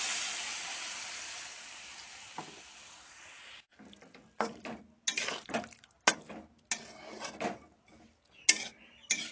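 Water hitting hot oil and spices in a steel pan, sizzling loudly, then fading over about four seconds as it settles to a simmer. From about three and a half seconds in, a spatula stirs moringa drumstick pieces in the pan, making a run of short, irregular scrapes.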